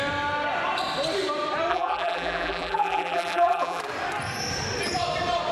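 Basketball being dribbled on a hardwood gym floor, with indistinct shouts from players, echoing in a large gym.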